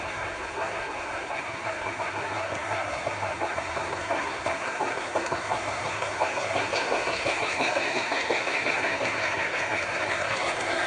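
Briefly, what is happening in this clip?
Large-scale model trains running: a steady, fast mechanical rattle of their wheels and motors on the track.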